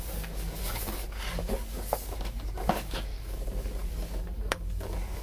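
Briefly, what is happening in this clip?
A long cardboard box handled and tilted on a wooden surface: scattered light taps, rubs and scrapes of cardboard.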